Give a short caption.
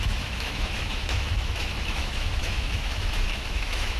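Steady rain falling: a continuous even hiss with scattered single drop taps, over a low steady rumble.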